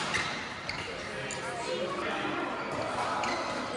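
Badminton rackets striking the shuttlecock during a rally, the sharpest hit right at the start, with a few short squeaks of shoes on the court and background voices echoing through a large hall.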